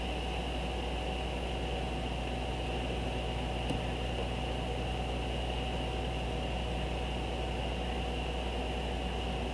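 Steady hum and hiss of a running computer picked up by the microphone, with one faint click about three and a half seconds in.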